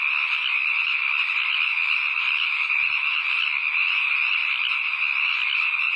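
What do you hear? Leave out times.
A steady, unbroken chorus of many calling animals, high-pitched and densely layered with no pauses.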